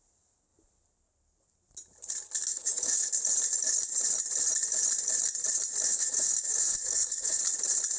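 Brother hand-crank sewing machine stitching: a fast, even clatter of the needle and mechanism that starts about one and a half seconds in.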